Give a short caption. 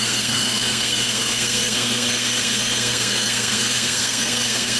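Bandsaw running with its blade cutting through a thick wooden block: a steady motor hum under the hiss of the cut.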